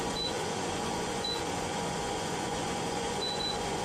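Skywalker drum coffee roaster running steadily in cooling mode, its fan and motor giving an even hum. A few faint, short, high beeps sound through it as buttons are pressed on its control panel.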